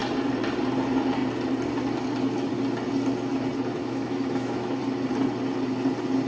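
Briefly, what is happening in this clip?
Drill press running steadily while a twist bit is fed through stacked steel plates, cutting half-inch holes. A steady motor hum, with an occasional light click.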